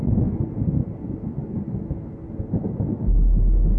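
Thunder rumbling with several sharp cracks, then a deep boom a little over three seconds in that lingers and slowly fades.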